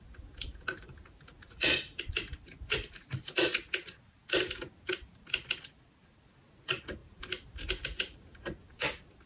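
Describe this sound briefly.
Lever-lock picking tools working inside a Union 3G220 mortice deadlock: irregular small metal clicks and scrapes of the pick against the levers, coming in clusters with pauses between.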